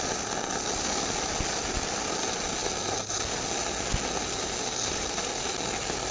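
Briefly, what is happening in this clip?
Gasless flux-cored MIG welding arc running a bead on 30 mm steel plate, fed by a TOPGUN MIG 315VS set to about 150 A and 19.5 V: a steady, even hiss.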